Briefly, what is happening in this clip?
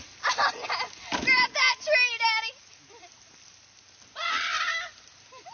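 A woman's high-pitched, wavering cries and laughter in several bursts, over a steady hiss of rain.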